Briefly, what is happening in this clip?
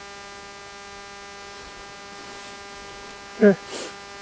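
Steady electrical hum and buzz in the recording: a fixed comb of evenly spaced tones that does not change.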